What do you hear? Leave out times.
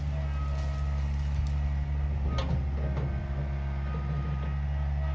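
John Deere 24A skid steer engine running steadily while the machine works.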